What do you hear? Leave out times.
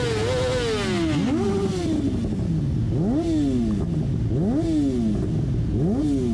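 A vehicle engine revved over and over.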